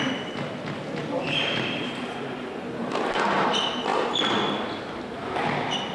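Squash shoes squeaking on the court floor several times in short high squeals as the players move about, with a few sharp knocks about three and four seconds in.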